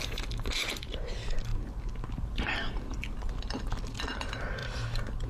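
Close-miked eating of boiled shellfish: shells cracking and being sucked at between bites and chewing, then shell pieces clicking and clattering on the plate as the hands pick through the pile.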